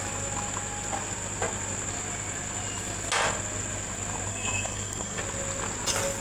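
Pot of rice and chickpeas boiling hard in its cooking water, a steady bubbling hiss. One sharp knock sounds about three seconds in.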